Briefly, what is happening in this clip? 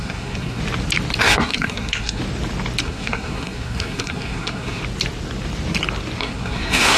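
Close mouth sounds of eating: faint lip smacks and finger-licking clicks.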